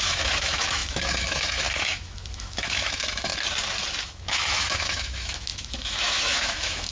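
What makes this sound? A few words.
shovel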